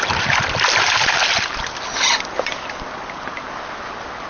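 A hooked fish thrashing and splashing at the water's surface, loudest from about a half to one and a half seconds in, with a single sharp click about two and a half seconds in.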